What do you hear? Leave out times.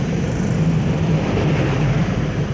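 Diesel-hauled passenger train passing close by, with a steady rumble of wheels on the rails.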